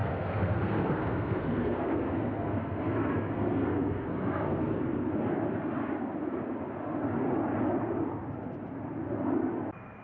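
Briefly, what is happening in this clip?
Boeing 757 jet engines at takeoff power as the airliner climbs out, a faint whine in the noise falling slowly in pitch.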